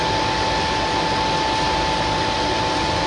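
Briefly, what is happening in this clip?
Belt-driven centrifugal wet shell transport fan of a palm oil mill running steadily.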